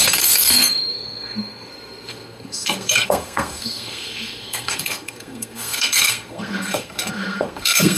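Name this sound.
cutlery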